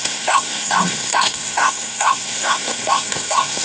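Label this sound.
waterhen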